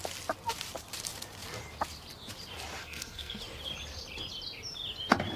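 Hens clucking, with scattered small clicks; a louder knock shortly before the end.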